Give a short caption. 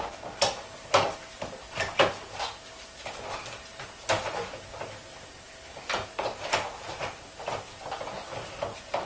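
Scattered clicks and light knocks of LED replacement tubes being fitted and swivelled into the lampholders of a fluorescent light fitting.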